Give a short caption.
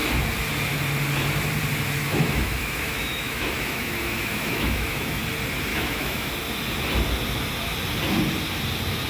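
The paddle steamer Waverley's three-cylinder triple-expansion steam engine running steadily, its pistons, cranks and rods turning the paddle wheels with a rhythmic mechanical beat.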